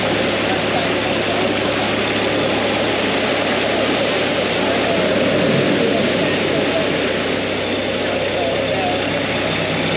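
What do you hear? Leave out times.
A swamp buggy's engine runs with a steady drone while its huge tractor tyres churn and splash through flooded trail water in a continuous rushing wash.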